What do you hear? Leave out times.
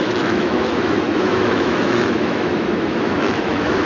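Several motocross bikes riding a supercross track at once, their engines blending into one steady drone.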